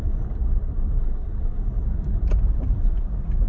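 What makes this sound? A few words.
car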